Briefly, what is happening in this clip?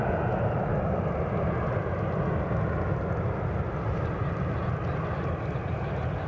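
Dassault Falcon 7X business jet climbing away after take-off, its three Pratt & Whitney Canada PW307A turbofan engines giving a steady jet noise that slowly fades as the aircraft recedes.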